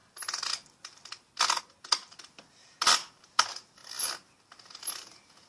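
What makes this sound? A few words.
handled object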